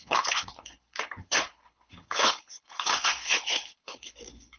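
Cornstarch being measured out of its box with a spoon: a string of short, irregular dry scrapes and rustles.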